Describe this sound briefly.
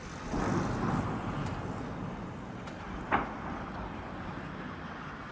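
Distant explosions from rocket-artillery shelling over a steady outdoor background rumble.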